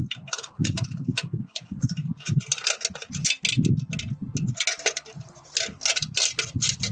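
Irregular metallic clicks and light taps, several a second, with dull low knocks among them, as hold-down clamps are handled and fitted onto a stainless steel transducer mounting frame clamped to a pipe.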